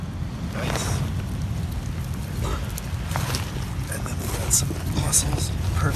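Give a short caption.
A steady low rumble with scattered clicks and brief crackles as sea urchins and mussel shells are handled and set down on beach pebbles.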